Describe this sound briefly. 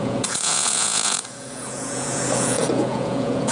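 Wire-feed welder laying short tack welds on a steel patch over the cracked engine mount of a push-mower deck.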